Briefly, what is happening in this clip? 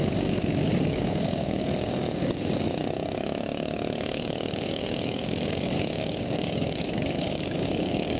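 Riding lawn mower engine running steadily close by, with other mowers' engines running around it; a loud, even engine drone with no clear crashes standing out.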